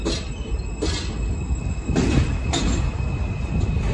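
New York subway train running on elevated track, heard from its front car: a steady low rumble of wheels on rail, broken by several sharp clacks as the wheels cross rail joints and switches. Another subway train comes alongside on the next track near the end.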